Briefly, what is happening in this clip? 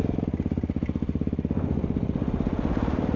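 Motocross bike engine heard from a camera mounted on the bike, revving hard under way.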